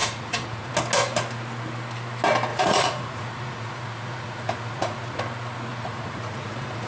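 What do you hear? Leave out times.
Scattered clicks, taps and knocks of hands handling a plastic bathroom scale and working tie wire with pliers and cutters.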